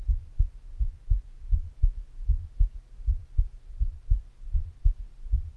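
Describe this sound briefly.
A human heartbeat picked up through the belly, with the abdomen close against the microphone. It is a steady, even rhythm of low, dull thumps.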